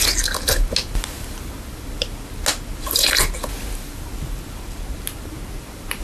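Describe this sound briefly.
Fingers poking and pressing clear jelly-cube slime in a jar: scattered sticky squishes and crackles.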